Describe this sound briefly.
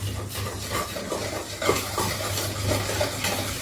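Wire whisk beating eggs into creamed butter and sugar in a mixing bowl: quick, faint, irregular ticking and scraping of the wires against the bowl, over a steady low hum.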